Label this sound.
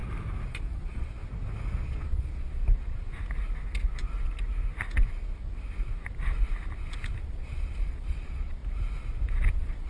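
wind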